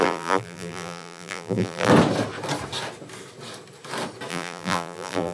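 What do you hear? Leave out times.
Hands handling PEX water pipe and fittings overhead: scattered knocks and clicks.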